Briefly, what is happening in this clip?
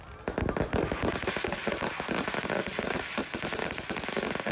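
Aerial fireworks crackling: a dense rapid barrage of pops and bangs from crackle-star shells.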